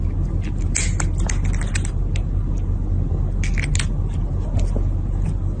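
Runs of short, sharp clicks as a cat bites at a thin metal tool held in a person's fingers: the loudest click comes about a second in, with more in quick succession after it and another cluster near four seconds in.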